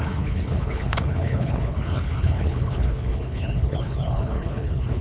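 Outdoor pond-bank ambience: a steady low rumble with scattered short bird chirps and a steady high insect hiss, and one sharp click about a second in.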